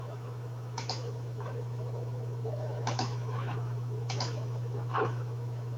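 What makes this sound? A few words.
computer mouse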